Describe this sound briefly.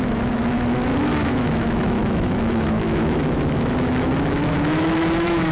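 Motor and propeller of a radio-controlled FPV aircraft, recorded by the camera on board, running loudly and without a break, its pitch rising and falling as the throttle changes. A thin, steady high whine runs alongside.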